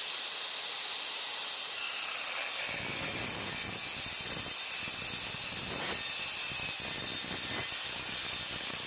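Evolution EVOSAW180HD 7-1/4-inch steel-cutting circular saw running at full speed with a high steady whine. About two and a half seconds in its blade bites into a steel tube, and a coarse, uneven grinding of metal cutting joins the whine until near the end.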